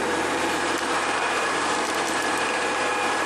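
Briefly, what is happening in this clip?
Loose riprap stones clacking and knocking against each other as they are set by hand, a quick scatter of sharp knocks.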